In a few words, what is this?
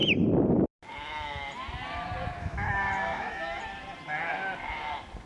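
sheep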